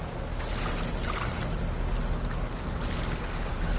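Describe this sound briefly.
The cruise ferry La Suprema's engines droning low and steady as the ship moves past, with gusts of wind buffeting the microphone.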